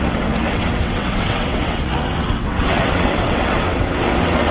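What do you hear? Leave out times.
Water spraying from a hose wand onto the side of a pickup truck: a steady hiss of spray hitting the body panels.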